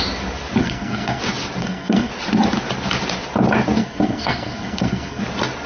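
Tarot cards handled on a tabletop: cards slid and tapped into place, then the deck picked up, heard as a scatter of soft irregular taps and rustles.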